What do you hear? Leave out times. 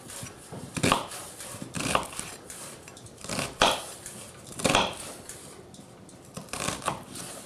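An onion is peeled by hand, its dry papery skin giving faint crackles.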